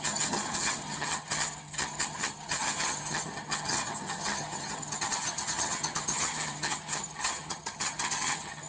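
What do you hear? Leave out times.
Hydraulic breaker on a Kobelco excavator hammering rock in rapid, continuous blows.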